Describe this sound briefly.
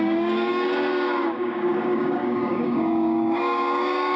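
Steam locomotive whistle blowing one long, steady blast. It opens with a rush of steam.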